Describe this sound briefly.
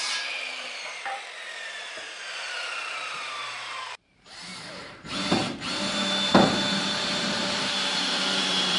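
A power cutting tool cutting a groove into a metal tube that will slot over a mower muffler's seams. It spins up and cuts.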